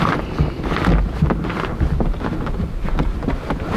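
Knocks and clicks of a rooftop tent's spreader bar and fabric roof being handled as the bar is tightened, with one louder thump about a second in.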